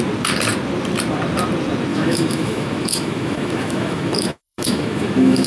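Casino chips clicking as they are stacked and placed on the felt table, in scattered sharp clicks over a low, steady background murmur. The audio cuts out completely for a moment about four and a half seconds in.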